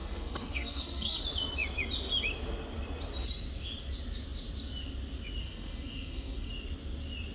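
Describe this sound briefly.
Small birds chirping and singing, many short high calls and trills one after another, over a steady low background rumble.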